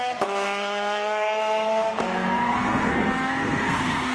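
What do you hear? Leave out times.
Rally car engines revving hard as they drive the stage. The pitch climbs steeply and drops back at each gear change, with sharp cracks at the shifts.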